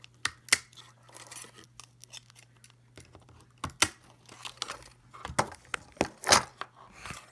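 Cutting and tearing at a small blown speaker and its wiring: a series of sharp snips, crunches and scrapes, growing busier and louder in the second half. A low steady hum stops about three seconds in.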